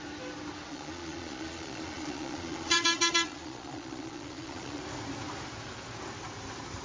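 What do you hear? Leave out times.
Heavy goods lorry's engine running steadily as it rounds a hairpin bend.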